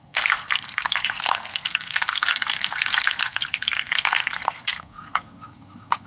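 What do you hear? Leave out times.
Close-miked makeup-repair handling sounds. First comes a quick run of light clicks from a metal spatula working product in a metal pan.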